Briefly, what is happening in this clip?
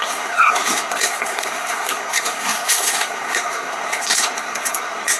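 Kitchen knife cutting a potato into cubes on a thin plastic cutting board: irregular runs of sharp taps as the blade strikes the board.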